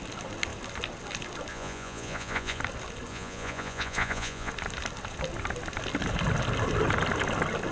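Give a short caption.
Scuba diver breathing through a regulator underwater.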